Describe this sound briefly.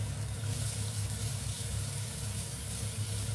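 A steady low hum throughout.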